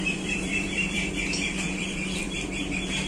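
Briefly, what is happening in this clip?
Outdoor ambience of insects and birds chirping: a steady, rapidly pulsing chirp runs throughout.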